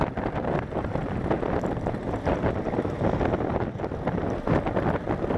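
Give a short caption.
Steady wind rushing over the microphone at road speed, with a Yamaha Wildstar cruiser's V-twin engine running underneath.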